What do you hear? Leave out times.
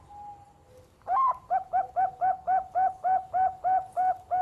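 A Perkutut Bangkok zebra dove singing.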